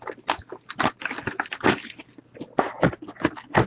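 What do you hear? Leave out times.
Packaging of a sealed box of Panini Crown Royale football trading cards being torn and opened: irregular crinkling, crackling and rustling.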